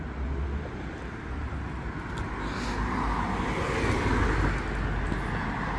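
Street traffic, with a car driving past whose tyre and engine noise swells to its loudest about halfway through and then fades.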